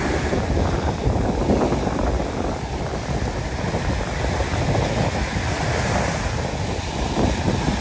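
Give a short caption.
Wind buffeting the microphone, with small sea waves washing up onto a sandy beach underneath.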